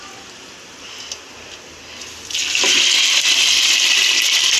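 Raw chicken pieces going into hot oil in a frying pan and sizzling loudly, the sizzle starting suddenly about two and a half seconds in and holding steady; before that only a faint hiss from the oil.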